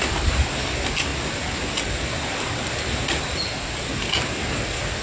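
A knife cutting into the base of a woody stem cutting: faint, sharp clicks that come irregularly, about once a second.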